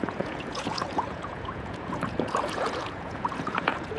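Sea water sloshing and splashing irregularly around a swimmer in the shallows, with many small splashes and drips.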